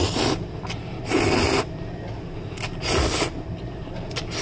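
A person blowing on and slurping hot instant ramen noodles lifted on chopsticks, in four short breathy bursts.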